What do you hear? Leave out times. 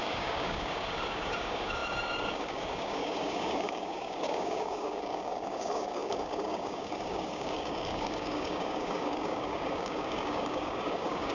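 Steady, loud rushing of wind over an on-board camera microphone, mixed with the rumble of a gravity speed trike's wheels rolling fast over rough asphalt.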